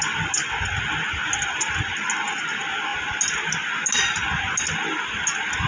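Wire whisk beating eggs in a glass bowl, its tines clicking and clinking irregularly against the glass over a steady hiss. The eggs are already frothy and fluffy.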